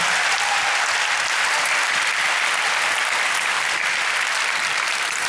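A large audience applauding steadily, the clapping slowly dying down toward the end.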